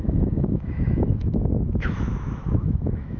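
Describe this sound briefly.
Wind buffeting the camera's microphone, a loud low rumble that rises and falls in gusts.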